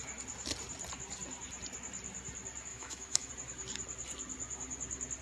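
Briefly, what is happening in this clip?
Handling noise from a foil pregnancy-test pouch: scattered clicks and crinkles, in clusters.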